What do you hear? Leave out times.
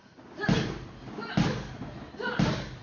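Boxing gloves landing punches.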